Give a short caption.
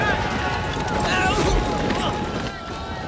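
Film battle-scene soundtrack: many soldiers shouting and yelling at once, with no clear words, over a dense, noisy din.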